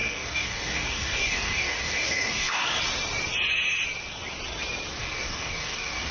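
Steady chorus of rainforest insects with a high, even trill. About two and a half seconds in there is a quick falling swish, and just after it a harsh, rasping burst lasting about half a second.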